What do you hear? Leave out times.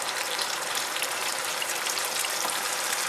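Sliced onions sizzling in hot oil in a frying pan, a steady crackling hiss, while onion paste is scraped in off a ceramic plate with a wooden spatula.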